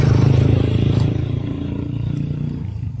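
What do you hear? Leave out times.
Two motor vehicles passing on the road one after the other, their engine and tyre noise swelling and fading away.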